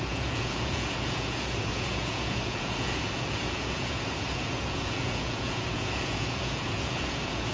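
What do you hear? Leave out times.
Air-resistance exercise bike's fan whooshing steadily as it is pedalled.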